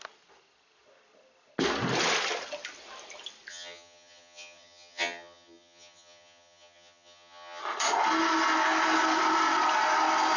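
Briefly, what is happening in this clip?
Cleaning liquid splashing in a parts-washing tank.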